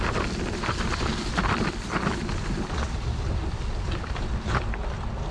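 Wind buffeting the camera microphone: a loud, steady low rumble with scattered crackles.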